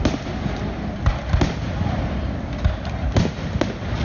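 Aerial firework shells bursting: about six sharp bangs in four seconds, irregularly spaced, over a steady background rumble.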